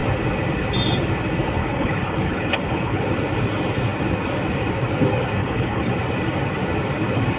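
Steady engine and traffic noise heard from inside a car's cabin as it moves slowly in traffic, with a faint short beep about half a second in.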